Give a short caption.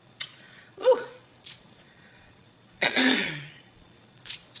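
Boiled crab leg shells cracking and snapping as they are broken apart by hand: a string of sharp, scattered cracks.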